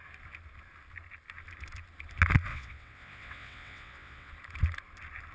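Wind rushing over a helmet-mounted camera and a steady hiss of sliding down through powder snow, with a few dull thumps: the loudest about two seconds in, two more near the end.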